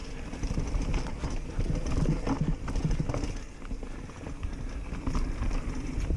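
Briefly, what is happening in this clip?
Commencal Meta chromoly hardtail mountain bike descending a dirt trail at speed: tyres rolling and crunching over dirt and roots, and the bike rattling and clattering over the bumps.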